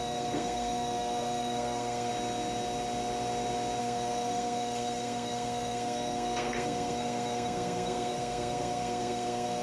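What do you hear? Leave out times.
HONING H312 desktop CNC mill cutting a pocket in aluminum with a 3/8-inch three-flute carbide end mill at 5700 rpm: a faint, steady hum of several held tones.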